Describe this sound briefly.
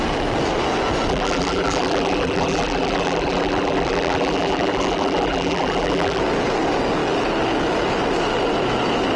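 R160 subway train entering an underground station and running along the platform as it slows, a loud steady rumble of wheels on rail. High squealing tones sit over it and shift in pitch now and then.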